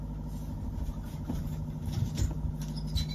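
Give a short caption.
Steady low hum of the boat's machinery heard inside the cabin.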